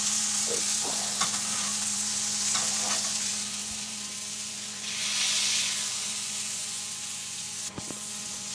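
Smashburger patties with sliced red onions sizzling on a hot barbecue griddle plate as they are pressed flat with a wide metal spatula. The sizzle swells about five and a half seconds in, and the spatula clicks on the plate a few times.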